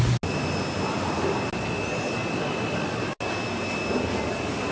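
Steady rushing noise with a faint thin high whine, cutting out for an instant a little under half a second in and again after about three seconds.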